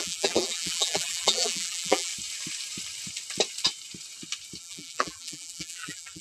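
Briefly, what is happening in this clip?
Onions and garlic paste sizzling in hot oil in a metal kadai, stirred with a long steel spatula that scrapes and clicks against the pan.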